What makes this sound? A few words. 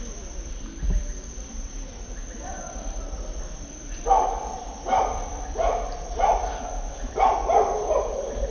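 insects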